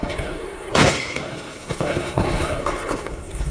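A single shotgun shot about half a second in, followed by a short high ring, then a few lighter clicks and knocks.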